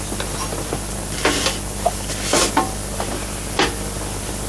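A handful of light, separate clicks and taps from small parts being handled while a VCR's power-supply screw is taken out and its metal screening can released, over a steady low electrical hum.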